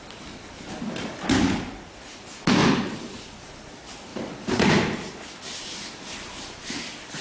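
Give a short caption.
Breakfalls on gym mats during aikido throws.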